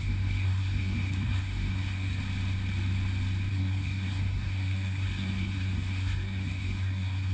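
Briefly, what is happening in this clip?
Outboard motor of a small open fishing boat running steadily under way, a constant low drone that never changes.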